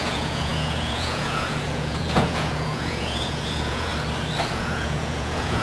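Electric RC buggies' brushless motors whining, the pitch rising and falling as they accelerate and brake, over a steady low hum. There is a sharp knock about two seconds in and a lighter one near the end.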